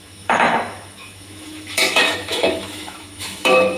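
A metal slotted spoon knocking and scraping against an aluminium karahi while stirring chunks of raw beef: four loud clanks, each ringing briefly.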